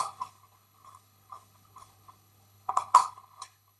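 Scissors snipping slits into the thin sheet metal of a tin can: a sharp cut near the start and a double cut about three seconds in, with fainter clicks between.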